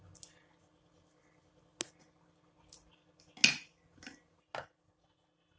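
Scissors and small kitchen items handled on a wooden chopping board. A sharp click about two seconds in, then a louder clatter a second and a half later, followed by two softer knocks.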